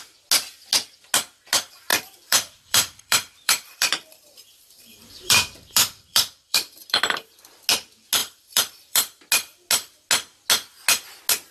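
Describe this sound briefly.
Hand hammer striking a red-hot steel axe head on an anvil while forging it back into shape.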